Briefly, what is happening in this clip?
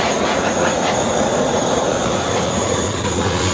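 Handheld gas blowtorch burning with a steady hissing rush as its flame singes the hair off a piglet's skin, starting with a sharp click.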